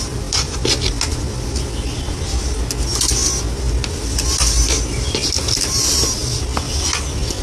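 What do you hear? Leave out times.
A small hand-trigger spray bottle squirting water onto potting soil, in short, faint spritzes at irregular intervals, about ten in all.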